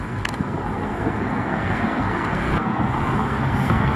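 Steady road traffic noise from a nearby street, growing somewhat louder near the end, with a brief click about half a second in.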